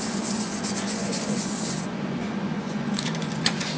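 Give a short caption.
A plastic spoon scraping and rubbing against the inside of a thin plastic cup, with light clicks of the spoon and a small copper-clad board knocking on the cup. The scratchy rubbing comes in two stretches, a long one early and a shorter one later, over a steady low hum.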